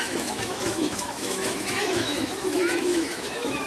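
Low cooing of a pigeon, with faint voices in the background.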